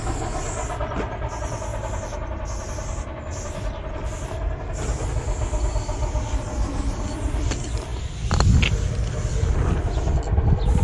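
Aerosol spray paint can hissing through a four-needle skinny cap adapter, in short bursts with brief breaks as lines are sprayed. Under it runs a steady low rumble that swells about eight and a half seconds in and again near the end.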